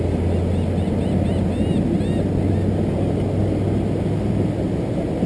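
Gull giving a quick run of about eight short, arching calls, starting about half a second in and lasting under two seconds, over a steady low rumble.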